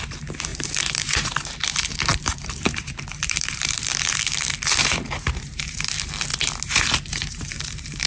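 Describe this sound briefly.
Dried plaster clay crackling and crunching as fingers squeeze, crack and peel its coating away, in irregular bursts with short pauses between them.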